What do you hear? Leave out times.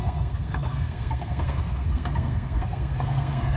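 Mirage volcano eruption show: a loud, steady deep rumble with the rushing hiss of gas fire jets bursting from the volcano's top.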